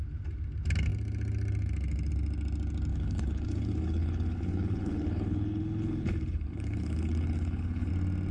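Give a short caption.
Vehicle engine pulling away from a stop and accelerating up through the gears.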